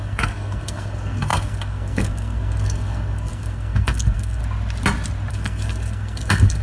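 Silicone spatula stirring chunks of chocolate and butter in a glass bowl set over a pot of hot water. About six sharp clicks of spatula and glass knocking, spread through, over a steady low hum.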